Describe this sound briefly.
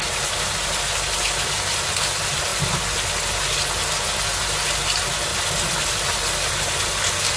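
Beef sizzling in a frying pan in its own juices, a steady crackling hiss.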